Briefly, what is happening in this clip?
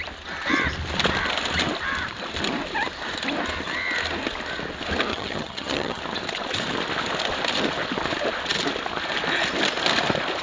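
Water splashing and sloshing as a man lies on a raft of inflated rubber balloons and kicks his legs to paddle across a pond, with a few short squeaks now and then.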